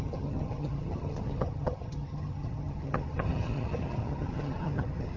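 Outdoor street ambience: a steady low rumble of traffic and wind on the microphone, with a few sharp clicks and knocks scattered through it.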